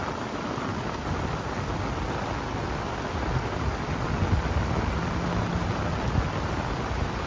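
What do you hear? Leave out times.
Heavy rain falling steadily on an umbrella overhead, an even hiss of drops with no letup.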